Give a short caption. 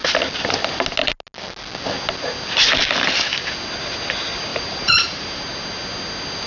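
Australian shepherd puppy chewing and mouthing a fuzzy toy football.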